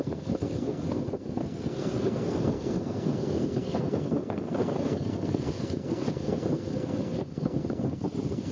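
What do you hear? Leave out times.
Motorcycle engine running steadily while riding along a road, with wind rumbling on the microphone.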